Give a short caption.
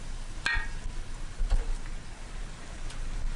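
Steady sizzling hiss of a whole fish cooking on a hot gas grill, over a low rumble.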